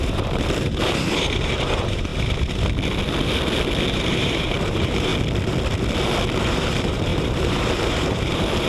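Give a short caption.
Steady rush of freefall wind buffeting a helmet-mounted camera's microphone.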